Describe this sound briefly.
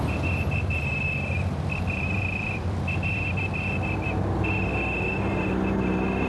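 Busy city street traffic: a steady rumble of cars and trucks.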